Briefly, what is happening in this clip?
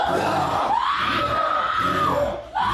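A few knocks of a scuffle.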